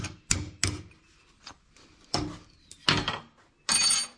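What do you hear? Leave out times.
Hammer tapping a small cold chisel against metal to knock parts out of aluminium heatsinks.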